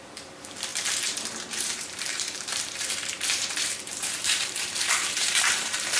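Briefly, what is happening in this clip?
Thin clear plastic wrapper crinkling as it is pulled off a small mochi squishy toy by hand.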